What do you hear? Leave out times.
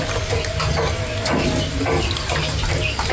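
Plastic ladle scooping and pouring syrupy kolak from a large aluminium pot into an enamel pot, with liquid splashing and a few short knocks of the ladle against the pots.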